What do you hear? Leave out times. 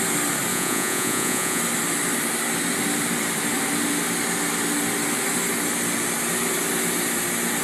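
Höfler Rapid 1250 CNC gear grinding machine running.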